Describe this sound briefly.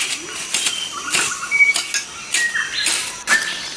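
Flowing water with birds trilling.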